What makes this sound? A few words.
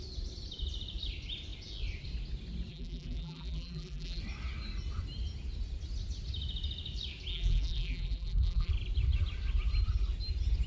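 bird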